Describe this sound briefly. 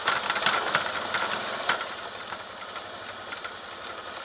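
Many small clicks, knocks and rattles of a motorcycle and its mounted camera jolting over a rough, rutted dirt road, over a steady hiss.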